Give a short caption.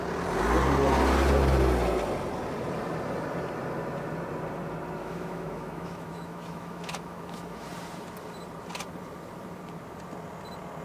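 A motor vehicle's engine running with a steady low hum.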